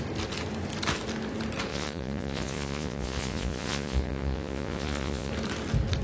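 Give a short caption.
Thin plastic bag crinkling on and off as it is handled and opened.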